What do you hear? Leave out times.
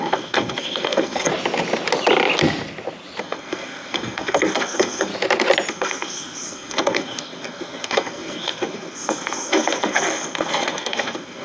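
Irregular clicks, knocks and scraping of gutter sections being handled and pushed together as they are fitted into place.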